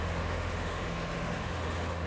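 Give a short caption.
Tractor engine running steadily, driving a belt-powered wheat thresher while wheat sheaves are fed into the drum. There is a low drone that swells and fades slowly, with a steady whirring rush above it.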